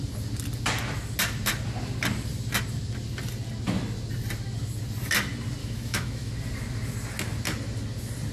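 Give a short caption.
Small ceramic side dishes being set down one after another on a restaurant table, a dozen or so sharp clinks and clacks at uneven intervals, over a steady low hum.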